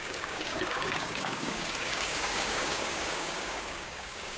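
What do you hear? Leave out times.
Sea surf washing and breaking against a rocky shore: a continuous rush of water that swells and eases in repeated surges.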